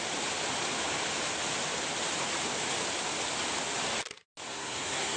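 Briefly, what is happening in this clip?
Creek water rushing steadily over rocks.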